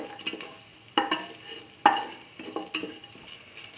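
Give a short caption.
A spatula scraping and tapping against a metal pan as sliced onions, shallots and garlic are stirred in hot oil, with a light sizzle underneath.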